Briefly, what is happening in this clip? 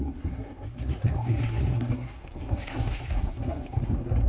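1995 Ski Nautique's inboard engine running steadily on its first run after the Holley carburettor was repaired.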